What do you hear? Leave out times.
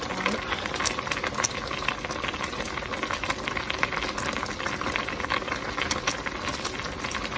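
Chicken broth at a rolling boil in a large stainless steel stockpot with dumplings cooking in it: a steady bubbling full of small pops.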